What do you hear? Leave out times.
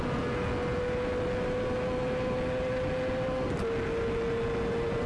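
Motorcycle engine accelerating hard through the gears.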